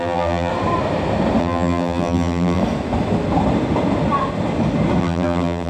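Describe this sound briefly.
Toshiba GTO-VVVF inverter traction motors of an unrefurbished Nagoya subway 6000-series car whining in rising tones as the train accelerates.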